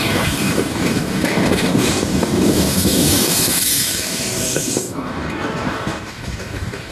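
Narrow-gauge steam locomotive 476 and its train passing close at slow speed: steel wheels clanking and rattling over the rails, with a high rushing sound as the cars go by and a brief ringing squeal about five seconds in, the sound fading as the caboose passes.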